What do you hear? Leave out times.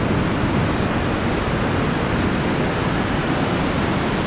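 Heavy surf from a large hurricane swell breaking and washing in, a continuous, steady rush of noise.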